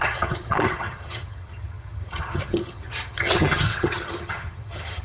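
An Australian Shepherd puppy mouthing and pawing a spring door stop: a few short knocks and clicks as the spring is bent and snaps back against the baseboard, the loudest about a second in and a cluster near four seconds, with the puppy's small play noises.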